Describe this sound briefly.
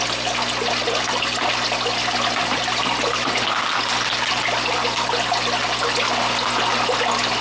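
Steady splashing and trickling of water pouring into a koi tub from a filter return, over a low steady hum. Several sharper splashes and slurps come from koi taking food pellets at the surface.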